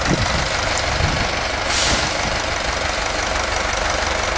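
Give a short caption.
Diesel engines of a LIAZ Š706 tipper truck and a hitched tractor running steadily, with a few short sharp knocks.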